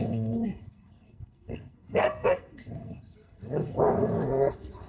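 A pack of dogs vocalizing as they crowd a dog pinned on its back. There is a long drawn-out call at the start, two sharp barks a little over two seconds in, and another long drawn-out call about four seconds in.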